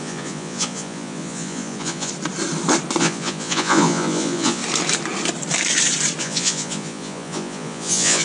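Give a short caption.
Protective paper being peeled off a thin ramp panel. A couple of small clicks as the edge is picked at.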